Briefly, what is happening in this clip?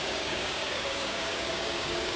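Steady outdoor street ambience: an even background hiss with faint voices in it.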